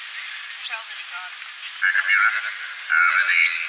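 A person's voice talking, thin and with no low end, starting about halfway through; a faint tick just before.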